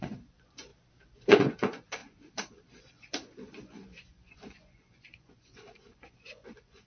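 Prismacolor Premier colored pencils clicking and shifting against each other in their metal tin as fingers run over them: scattered light clicks, with a louder clatter about a second in.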